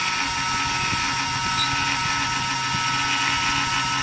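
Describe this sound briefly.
300 W spindle of a homemade CNC router running with a steady whine while a 3 mm flat end mill cuts a 1 mm deep pass into a wooden board, the cutting noise rising and falling as it goes.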